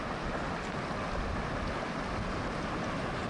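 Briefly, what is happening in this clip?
Steady wind and distant surf noise on the open shore, with a low wind rumble on the microphone and a few faint clicks.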